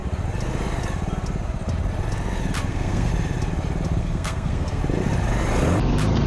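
Bajaj Pulsar 220F single-cylinder motorcycle engine running at low speed, with a few sharp clicks. Near the end it revs up and the pitch rises as the bike pulls away.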